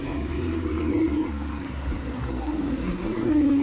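Eighth-generation Toyota Camry driving slowly by, its exhaust drone sliding slowly down in pitch over a low rumble and growing louder near the end as the car comes close.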